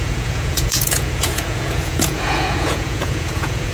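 Paper and sticker handling on a journal page: a few sharp crinkling clicks, the loudest about a second in, then a short soft rustle as the page is rubbed flat.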